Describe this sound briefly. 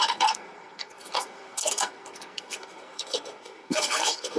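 Metal hand tools clinking and clattering as sockets and wrenches are handled.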